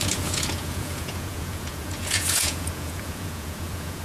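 A brief rustle of paper about two and a half seconds in, a Bible page being turned, over a faint steady room hum.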